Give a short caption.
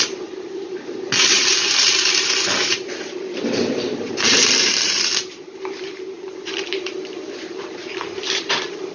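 Stick arc welding on a steel door frame.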